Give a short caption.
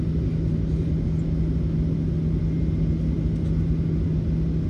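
Cabin noise of a Boeing 737-800 taxiing: its CFM56 engines at low taxi thrust give a steady hum over a low rumble.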